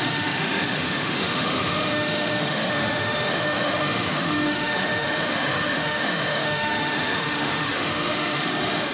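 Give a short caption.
Chencan CC-M1325AC3 CNC door router machining a wooden door panel: the spindle motor runs with a steady whine over a constant hiss of cutting.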